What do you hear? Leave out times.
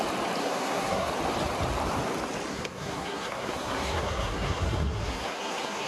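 Rushing river water in a rapid, a steady rush, with wind buffeting the microphone in several low gusts.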